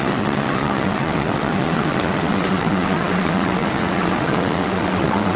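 Steady low drone of a passing cargo ship's engine, under wind buffeting the microphone and waves washing.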